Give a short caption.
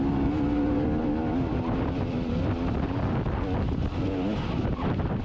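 Enduro motorcycle engines revving, the engine note rising and falling again and again as the throttle is worked and gears change.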